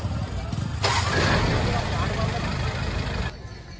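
A lorry engine running close by, with a loud rushing rise about a second in. It cuts off abruptly about three and a half seconds in.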